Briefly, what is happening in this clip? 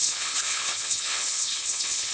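Compressed-air blow gun hissing as it blasts belt dust off a scooter's CVT parts, the clutch bell and variator pulleys.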